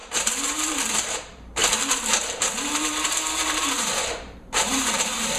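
Electric blade coffee grinder chopping whole almonds in several short pulses of a second or two each, the motor spinning up and winding down with each press. The almonds are being chopped coarsely rather than ground to a fine powder.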